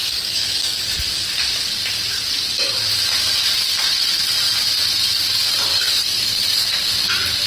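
Chopped onion, tomato, peanuts and spices sizzling steadily in a little oil in a frying pan on a low gas flame. A metal spoon stirs them, with a few short scrapes and clicks against the pan.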